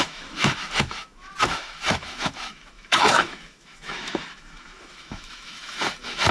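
A shovel chopping and scraping through wet cement mortar in a metal wheelbarrow, in short strokes about twice a second. The longest and loudest scrape comes about three seconds in, followed by a quieter pause before the strokes start again.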